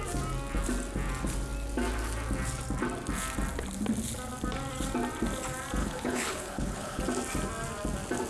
Plaza el Descanso, Valparaíso, Chile - a woman cleans the place
Two women are cleaning up the place after the weekend. The party people at night have left tons of waste, which is a constant source of annoyance to neigbours and the school nearby, who try to keep the place in a good shape.
Región de Valparaíso, Chile, 29 November, ~15:00